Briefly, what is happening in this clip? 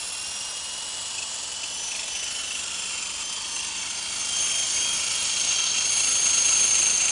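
Radio-controlled scale Bell UH-1B model helicopter spooling up.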